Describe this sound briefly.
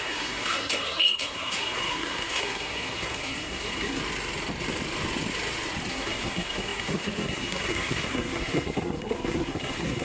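Motorcycle engine running steadily while riding a rough dirt and gravel road.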